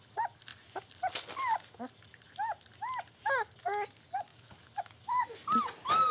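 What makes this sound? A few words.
dog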